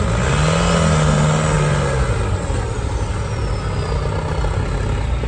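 Engine of a giant-tyred off-road buggy revving: the pitch rises and falls back within the first couple of seconds, then the engine runs on steadily.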